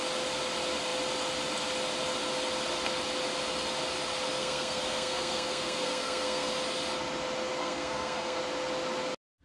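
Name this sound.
welding arc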